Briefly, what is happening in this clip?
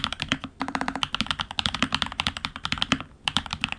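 Fast typing on a FEKER68 mechanical keyboard fitted with Holy Panda–clone switches (Huano Iceblue stems and springs in Gateron housings, lubed with Krytox 105) and Olivia-clone keycaps.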